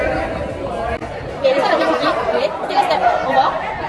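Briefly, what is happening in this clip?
Several young people's voices talking over one another: overlapping chatter with no single clear speaker.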